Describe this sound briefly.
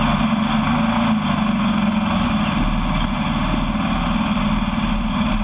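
Sandrail engine running steadily at cruising speed on a dirt track, with a constant rush of noise over it.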